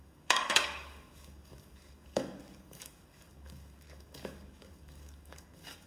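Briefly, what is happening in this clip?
A steel spoon stirring thick gram-flour batter with vegetables in a plastic bowl, with a few sharp knocks and clinks.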